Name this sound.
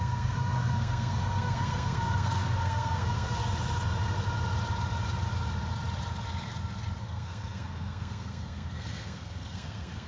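freight train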